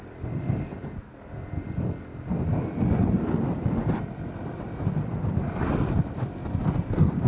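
Wind buffeting the microphone with road and engine noise while riding a Honda ADV150 scooter; the rush grows louder about two and a half seconds in.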